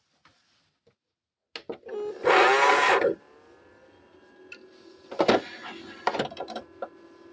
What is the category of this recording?
Sound effects > Other mechanisms, engines, machines